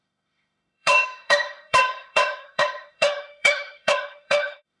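A metal pan struck nine times in a steady beat, about two hits a second, each hit clanging and ringing briefly.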